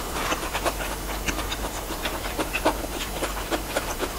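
Close-miked chewing of sticky rice and raw vegetables: an irregular run of soft wet mouth clicks and smacks.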